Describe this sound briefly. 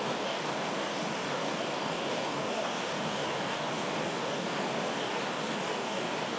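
Rocky stream running over small cascades between boulders: a steady, even rush of water.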